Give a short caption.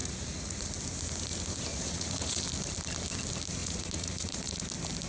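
Burn pile of oak branches, freshly thrown onto hot coals, burning with a steady hiss and scattered sharp crackles and pops. A low steady rumble runs underneath.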